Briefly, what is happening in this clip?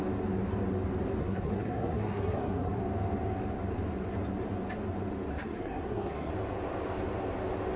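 Cab of a DB class 140 (E40) electric locomotive under way: a steady low rumble from the running gear with a constant hum from the locomotive, and a few light clicks.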